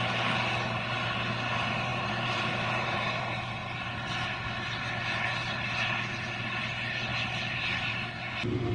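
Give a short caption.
Case IH 2166 Axial-Flow combine working under load while harvesting corn: its diesel engine, threshing rotor and corn header make a steady, loud mechanical drone with a strong low hum.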